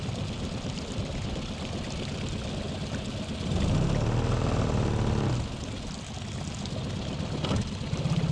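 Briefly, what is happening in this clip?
Small tiller outboard motor running steadily as it pushes the boat along.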